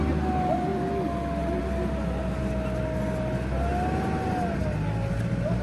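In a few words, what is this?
SUV engine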